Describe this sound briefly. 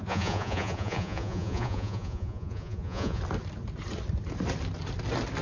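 Thin protective plastic film being peeled off an ice machine's panels and crumpled, crinkling and crackling in irregular bursts.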